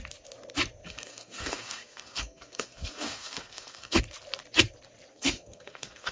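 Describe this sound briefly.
Glossy slime being kneaded and stretched by hand as another slime is mixed in, giving dense, irregular sticky pops and clicks.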